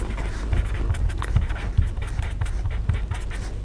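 Pen writing on paper: faint, irregular scratching of the pen strokes.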